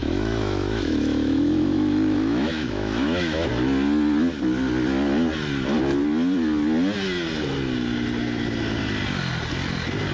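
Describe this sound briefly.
Off-road racing motorcycles running hard, their engine pitch repeatedly climbing and falling as they accelerate, shift and back off.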